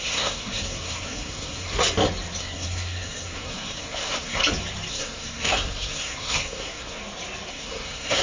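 Water splashing and sloshing in a pail as someone washes by hand at a low tap: about half a dozen irregular splashes, the loudest about one and a half seconds in, over a low running-water background.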